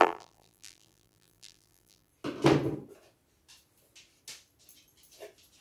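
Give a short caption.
Indistinct talking in short stretches, with a few light wooden knocks as a dresser drawer is handled.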